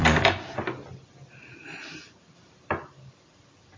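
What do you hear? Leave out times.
Sticks of snapped-together plastic linking cubes being handled, slid and set down on a wooden table: scattered clicks, knocks and short rubbing scrapes.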